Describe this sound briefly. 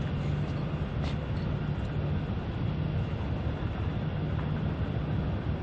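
Steady low outdoor rumble with a faint hum running through it, and a few light clicks.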